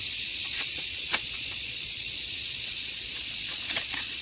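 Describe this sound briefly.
Steady high-pitched hiss of an insect chorus, broken by a few sharp clicks and snaps.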